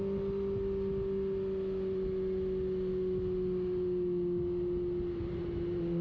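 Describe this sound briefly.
Suzuki GSX-R1000 K6's inline-four engine running steadily at high revs under way.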